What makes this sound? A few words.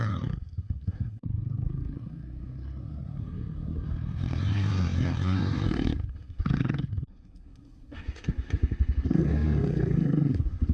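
motorcycle engine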